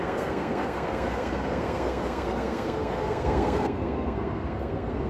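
Saint Petersburg metro train running past the platform: a loud, steady rumble and rattle of wheels on track with a faint whine. The higher hiss cuts off suddenly about three and a half seconds in.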